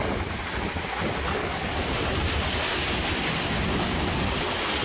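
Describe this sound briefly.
Hurricane wind and rain on the back side of Hurricane Grace's eyewall, the storm returning from the opposite direction after the calm eye. Continuous gusty wind buffets the microphone.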